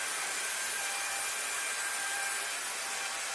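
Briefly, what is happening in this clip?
Bongioanni 1300 multi-head sawmill machine running with a steady hiss as boards are sawn.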